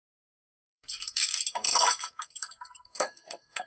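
Dead silence for about a second, then rustling and light clinks of glass as objects are moved about and set down on a tabletop among glass vases.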